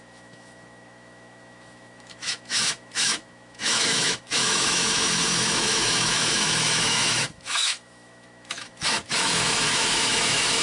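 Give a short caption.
Cordless drill boring a hole down through wooden planks and floor boards.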